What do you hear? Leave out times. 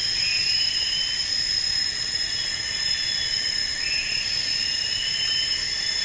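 Forest insects droning in a steady high-pitched whine.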